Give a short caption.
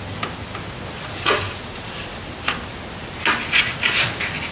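Fingernails picking and scratching at the edge of the protective liner on a side skirt's double-sided 3M tape, trying to lift it.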